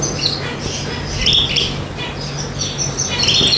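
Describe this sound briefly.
A flock of canaries in a wire cage calling with many short chirps and tweets, overlapping one another, with a few brief wing flutters and taps against the cage.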